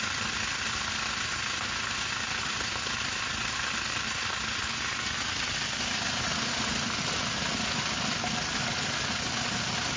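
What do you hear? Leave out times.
Homemade electric corn grinder running steadily while it grinds dried corn kernels into grits, with a dense, rapid rattle over the motor's noise.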